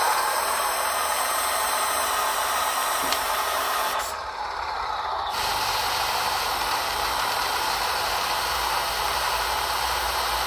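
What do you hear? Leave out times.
Electric hydraulic pump of an RC model truck running steadily with a drill-like whine as it drives the Palfinger loading crane through its unfolding moves.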